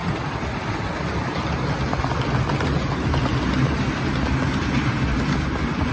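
HO scale model freight train running on its track: a steady rolling rumble of the cars' wheels on the rails, with faint clicks.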